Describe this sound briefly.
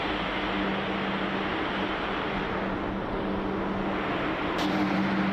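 Snack pellet production line machinery running steadily: motors, fans and conveyors with a constant low hum.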